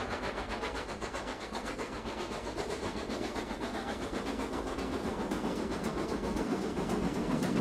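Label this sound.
train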